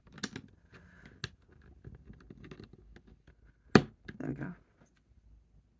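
Plastic Lego pieces clicking and tapping as they are handled and pressed together, with one sharp, loud click about three and a half seconds in.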